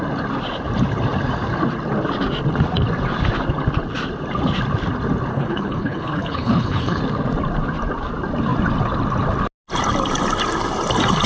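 Muffled underwater noise: a steady rushing wash with scattered faint clicks. It cuts out for an instant about nine and a half seconds in.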